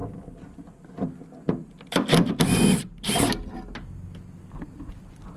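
DeWalt Atomic half-inch cordless impact wrench hammering on an inner-fender bolt. It gives a few short blips, then three longer rattling bursts about two to three and a half seconds in, working the bolt loose.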